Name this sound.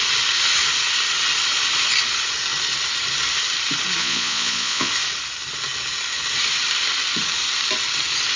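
frying food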